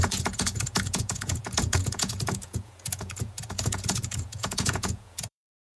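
Computer keyboard typing: quick, irregular key clicks with a short pause about two and a half seconds in, stopping abruptly about five seconds in.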